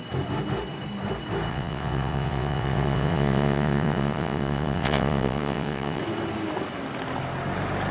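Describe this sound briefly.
Rapid rubbing strokes of a hand scrubbing a metal cooking pot, in runs with brief pauses.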